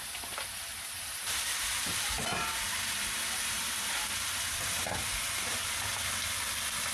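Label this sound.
frying vegetables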